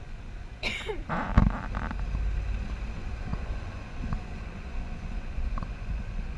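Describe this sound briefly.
Open-frame off-road buggy driving along a rough dirt trail: a steady low engine and wind rumble.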